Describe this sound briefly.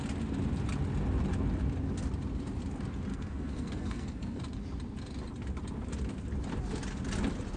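Car running along a wet, rough road, heard from inside the cabin.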